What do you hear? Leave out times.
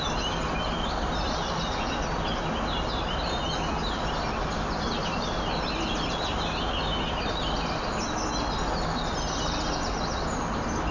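Many small birds chirping and twittering continuously over a steady background hiss.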